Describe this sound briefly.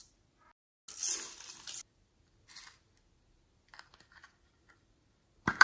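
Small plastic pots of beads, sprinkles and glitter being handled and tipped out onto a tray of slime: a series of short rattling, clattering bursts with quiet gaps between them.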